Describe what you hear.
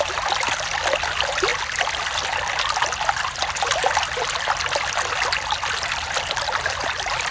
Soundscapes > Nature
r17 babbling brook
Field recording. Babbling brook. Recorded April 7th, 2025 on iPhone 11 version 16.2 with Voice Memos application. No additional microphones, mufflers or hardware used in recording. Pure sound, pure nature. No edits. Feint bird call nearing the end.